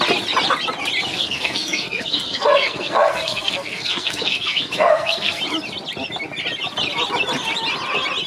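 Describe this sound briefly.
A flock of young chickens (chicks) peeping nonstop in a dense, high-pitched chorus as they crowd around their feed.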